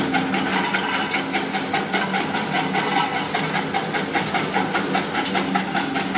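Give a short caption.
Areca nut (supari) cutting machine running steadily, its motor humming under a dense, rapid clatter as whole betel nuts are fed in and sliced.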